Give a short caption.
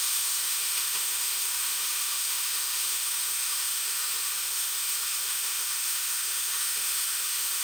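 Beef chuck roast searing in hot oil in a large stainless steel pot, a loud steady sizzle that shows the oil is hot enough.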